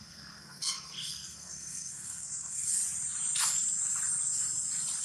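Insects chirring steadily at a high pitch, growing louder about halfway through, with a few faint clicks and rustles, one sharp click a little past the middle.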